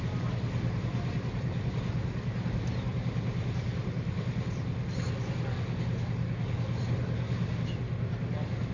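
Small motorboat's engine running at a steady speed: a low, even drone.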